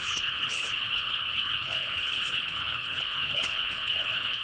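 Dense night chorus of calling frogs and insects: a steady, high-pitched trill that goes on without a break, with a few faint clicks over it.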